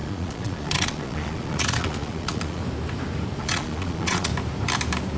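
Cordless ratchet backing out small T25 Torx bolts from a wiring bracket in a series of short, irregular bursts.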